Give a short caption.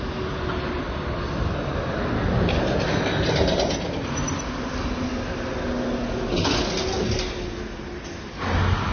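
City street traffic as trolleybuses, cars and a bus pass.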